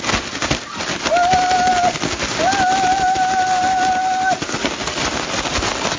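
A balloon being rubbed and shaken close up, making rapid crackling and scratching noises. Two steady high squeals come in the middle, a short one about a second in and a longer one of about two seconds just after.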